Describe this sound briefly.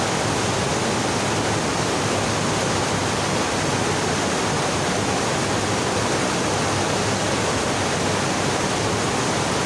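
Fast-flowing rocky stream rushing over boulders: a steady, even wash of white-water noise with no change throughout.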